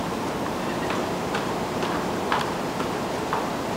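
Footsteps going down concrete steps: faint, sharp clicks at an even walking pace of about two a second over a steady hiss, one step louder than the rest about halfway through.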